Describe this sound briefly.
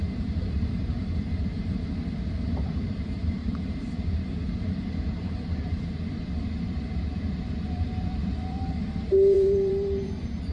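Steady low rumble of diesel locomotives at a station platform.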